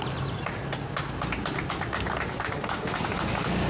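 Scattered applause from a small group: distinct, irregular hand claps that start just after the speech ends and die out shortly before the end.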